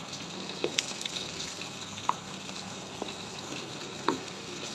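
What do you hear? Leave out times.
Breaded chicken drumstick kababs deep-frying in very hot oil in a steel wok: a steady sizzle with scattered crackles and pops.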